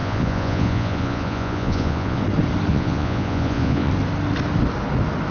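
The 62 hp engine of a small trash skimmer boat running under way with a steady hum, over wind buffeting the microphone.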